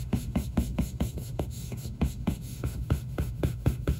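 Apple Pencil tip rubbing and ticking on an iPad's glass screen in quick back-and-forth smudging strokes, a faint click about five times a second.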